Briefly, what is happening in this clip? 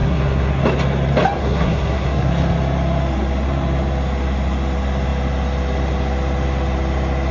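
Gehl GE353 mini excavator's 32 hp Yanmar diesel running steadily while the hydraulics work the boom and arm, with a few sharp knocks from the machine.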